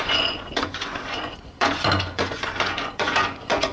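Roasted almonds scraped with a spatula off a metal baking sheet, sliding and rattling into a glass bowl: a rustle at first, then a run of sharp clicks and clatters as the nuts drop and the sheet knocks.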